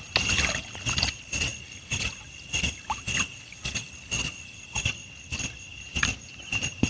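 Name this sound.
footsteps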